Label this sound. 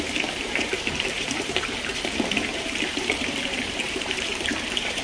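water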